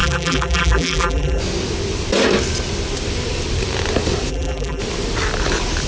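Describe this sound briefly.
Hive tool prying apart the wooden boxes of a beehive: a run of small crackles as the propolis-sealed seam gives.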